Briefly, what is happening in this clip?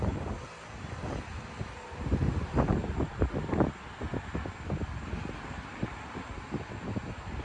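Gusty wind buffeting the microphone: an uneven low rumble with irregular loud surges throughout.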